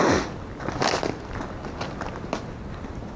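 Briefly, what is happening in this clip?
Irregular crunching footsteps and rustling over dry, brushy ground, with a few sharp clicks.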